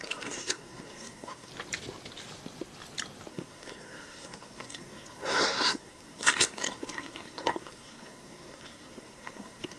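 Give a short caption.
Close-miked chewing and biting of chicken-feet satay, with many sharp, irregular crunches and wet mouth clicks.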